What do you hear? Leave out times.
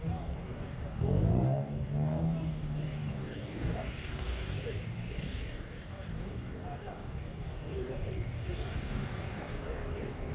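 Road traffic at a busy intersection: cars and motorbikes drive past with a steady engine rumble.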